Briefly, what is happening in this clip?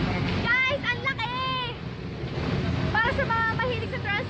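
People talking nearby in short spells, over a steady low rumble of vehicle engines.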